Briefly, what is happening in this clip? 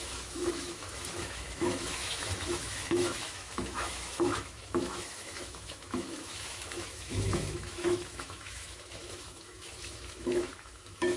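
Spatula stirring chicken and yogurt masala in a nonstick kadai.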